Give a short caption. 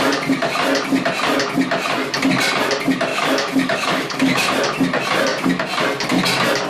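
1907 Blackstone 3 hp hot bulb oil engine running: a steady, fast metallic clatter of its valve gear and moving parts.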